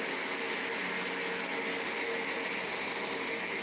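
A steady, even rushing hiss of background noise with a faint low hum under it, no speech.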